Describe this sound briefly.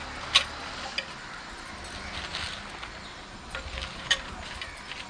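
Fresh papdi bean and green pea pods dropped and pressed by hand into an unglazed clay pot: soft rustling with scattered light clicks and taps.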